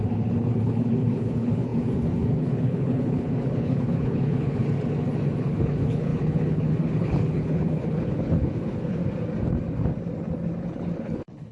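Three-wheeler auto-rickshaw engine running steadily at cruising speed, heard from inside the rattly passenger cabin, with road noise. It cuts off suddenly near the end.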